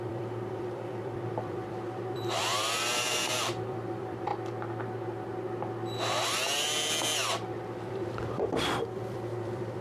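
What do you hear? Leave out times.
DeWalt 20V Max cordless drill drilling two pilot holes into bamboo for latch screws.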